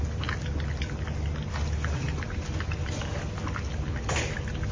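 A puppy lapping from a plastic bowl: quick, irregular wet licks several times a second, with one louder, longer noise about four seconds in. A steady low hum runs underneath.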